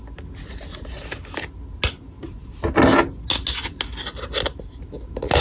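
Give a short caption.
Hard plastic Mr. Potato Head pieces being handled and pushed into the toy's hollow plastic body: irregular clicks, taps and scrapes of plastic on plastic, with louder snaps now and then.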